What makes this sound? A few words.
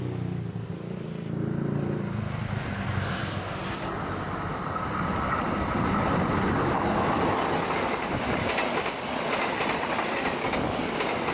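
passenger train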